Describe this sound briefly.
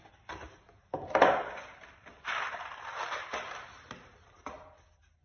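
A cardboard board-game box and its contents being handled: bursts of rustling and scraping with a few knocks as the insert and a large card sheet are lifted out.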